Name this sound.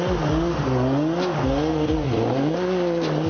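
UTV engine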